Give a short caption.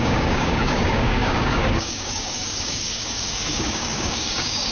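Mercedes-Benz diesel bus engine running, a steady rumble.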